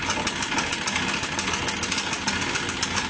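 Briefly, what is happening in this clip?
Stihl BR 600 backpack blower's 4-MIX engine running steadily, a dense fast patter of firing strokes. Small knocks sound from inside the engine, which the mechanic thinks may be a problem with the timing gear.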